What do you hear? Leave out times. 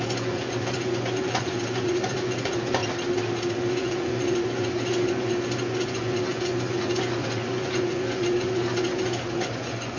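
Tractor engine running steadily under load while pulling a Kromexim tine stubble cultivator through the soil, with constant clicking and rattling from the cultivator working.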